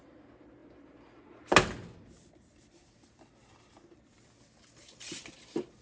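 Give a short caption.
A rigid cardboard product box being opened and handled.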